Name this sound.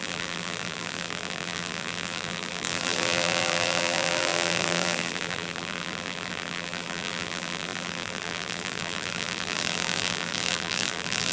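chainsaw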